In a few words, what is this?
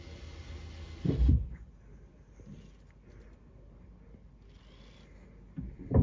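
thump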